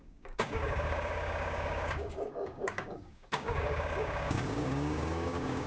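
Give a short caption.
Yamaha VK540 snowmobile's two-stroke twin engine being started: a first short run, a brief drop-out.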